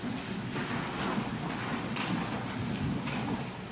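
Low room noise with faint rustling and shuffling movement, and one sharp click about two seconds in.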